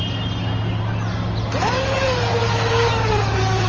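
A radio-controlled model boat's motor whining as it throttles up sharply about two seconds in, then holding speed with its pitch slowly sagging. A hiss of spray comes in with it, over a steady low hum.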